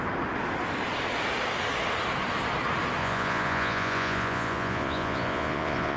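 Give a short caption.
Steady distant jet aircraft engine rush across an open airfield.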